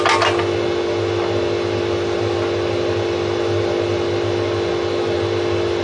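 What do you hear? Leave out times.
Pegas fine-cut bandsaw running with a steady hum.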